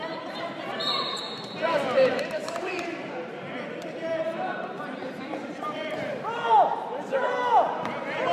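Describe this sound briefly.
Coaches and spectators shouting short calls at wrestlers in an echoing gym.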